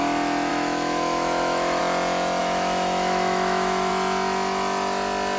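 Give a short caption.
Ford Pinto 2.1-litre four-cylinder race engine, with twin Weber 48 carburettors and a Simpson exhaust manifold, running on an engine dyno.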